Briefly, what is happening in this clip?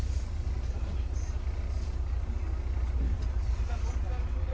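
Steady low rumble of a moving double-decker bus, heard from inside on the upper deck, with a couple of light knocks or rattles. Voices murmur in the background.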